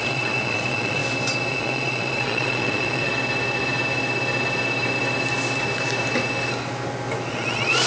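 Warner-Bratzler shear test machine running its test stroke, its drive giving a faint, steady high whine while the blade shears a cooked pork core, stopping about six and a half seconds in. Near the end come a few faint sounds whose pitch rises and falls.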